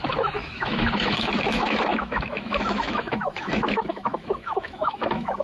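Meat chickens clucking, many short calls overlapping, thickest from about a second in to about three seconds.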